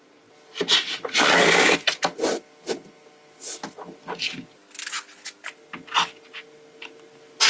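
Small magnetic balls clicking and rattling against one another as hands press and straighten the edges of a flat slab built from them. Irregular small clicks, with a longer, louder rattle about a second in and another near the end.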